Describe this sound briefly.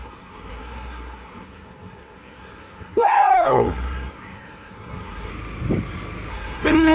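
A recycling truck approaches and passes close by.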